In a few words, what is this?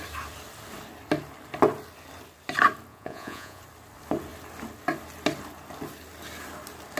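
stirring spatula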